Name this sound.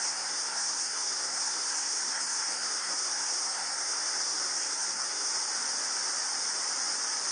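waterfall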